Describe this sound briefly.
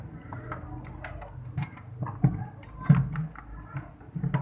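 Irregular clicks and knocks of hands handling wiring and plastic parts inside a refrigerator's freezer compartment.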